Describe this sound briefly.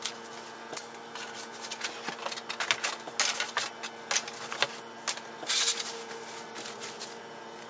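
Flat-pack furniture parts and packaging being handled and unpacked: frequent irregular clicks, taps, clatters and rustles of cardboard, plastic and loose hardware, over a steady low hum.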